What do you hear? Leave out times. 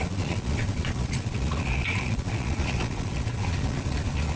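Black German Shepherd puppy eating from a bowl: faint scattered clicks of her mouth and teeth.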